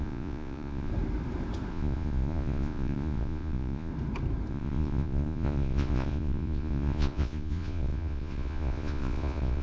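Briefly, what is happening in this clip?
Wind buffeting the microphone while moving into a headwind: a loud, steady low rumble.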